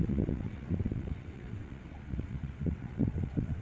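Wind buffeting the microphone: a low rumble that rises and falls in gusts.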